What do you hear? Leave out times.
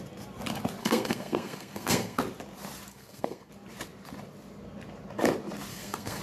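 A cardboard shipping box being opened by hand: irregular rustling, crinkling and crackling of cardboard and paper as the flaps are torn and pulled back and a paper invoice is handled.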